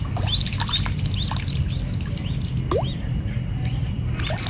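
Ducklings peeping: short, high, curved chirps, several a second, with one lower rising call about three seconds in, over a steady low hum.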